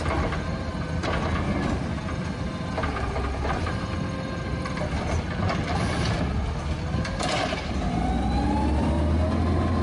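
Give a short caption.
Automated side-loader garbage truck on a Peterbilt chassis.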